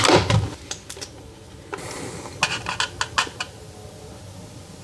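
Ground coffee being tipped from an electric burr grinder's round catch container into an espresso portafilter. There are a few knocks at the start, then a brief faint rustle of grounds sliding out, then a quick run of small clicks and taps as the container knocks against the portafilter.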